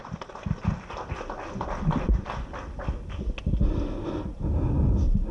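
Podium microphone being handled: irregular knocks and bumps, with one heavier thump about two seconds in, over a low background murmur in the hall.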